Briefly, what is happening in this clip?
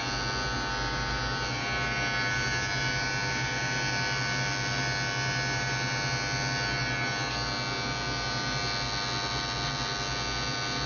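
Electric hair clipper running with a steady buzz as its blade cuts short hair on the side and back of a head.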